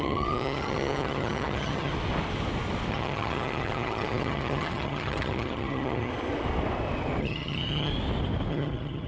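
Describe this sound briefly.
Traxxas RC truck driving fast over asphalt, heard from a camera mounted on the truck: a constant rush of tyre and wind noise, with the motor's whine rising and falling in pitch several times as the throttle goes up and down.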